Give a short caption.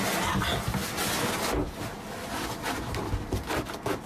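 A large sheet of black closed-cell foam insulation (ArmaFlex) being pushed and slid into place against a boat hull, rubbing and scraping on the surrounding frame.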